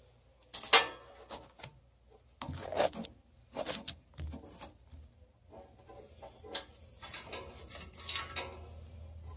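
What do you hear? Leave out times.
Hands working inside a pellet stove's lower compartment, handling parts and the igniter's wire connectors: scattered clicks, knocks and light clinks.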